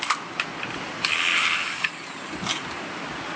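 Light clicks and taps of plastic fan parts and a hand tool being handled while a driver unit is fitted into a ceiling-fan motor housing, with a short rustle about halfway through, over a steady background noise.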